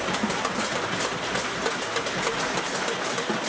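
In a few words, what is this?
pots and pans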